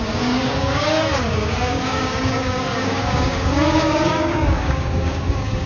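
Small quadcopter drone's propellers whining as it lifts off and climbs, the pitch of the whine rising and falling as the motors adjust, over a low rumble of wind on the microphone.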